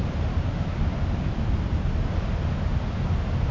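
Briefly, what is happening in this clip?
Steady roar of the Stuibenfall waterfall, water crashing down without letup.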